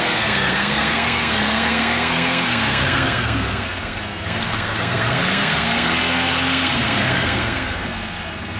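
Pontiac Bonneville's engine running and being revved twice, its pitch climbing and falling back each time. The crankcase holds used deep-fryer oil in place of motor oil.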